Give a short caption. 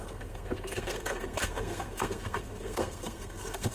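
Irregular sharp clicks and taps of a plastic label tape cassette and its packaging being handled.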